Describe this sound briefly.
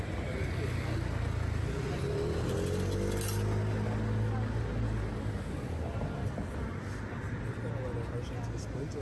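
Distant background voices over a steady low rumble.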